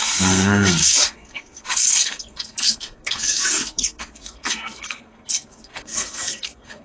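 Close-miked slurping of instant ramen noodles: a run of short hissing slurps and sucking sounds, with a brief voice near the start.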